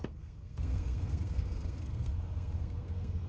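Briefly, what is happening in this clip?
Low rumble of a vehicle heard from inside its cabin.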